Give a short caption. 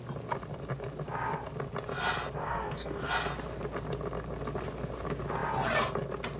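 Instant Pot's stainless steel lid being set on the pot and turned to lock: a run of clicks and knocks over a steady low hum.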